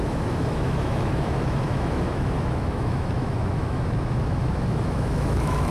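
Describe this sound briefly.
Steady traffic noise from a moving motorbike in dense scooter traffic: engine and road rumble, heavy with wind on the microphone.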